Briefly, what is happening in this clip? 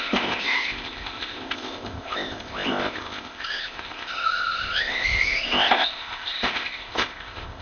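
Brushless electric motor of an Arrma Outcast 4S BLX 1/10 RC stunt truck whining as it accelerates in bursts.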